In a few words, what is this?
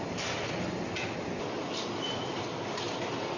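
bakery machinery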